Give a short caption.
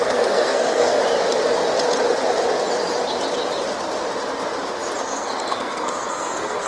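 LGB garden-scale model trains, hauled by battery-powered Corpet-Louvet locos, rolling along outdoor track with a steady clatter of wheels over the rails.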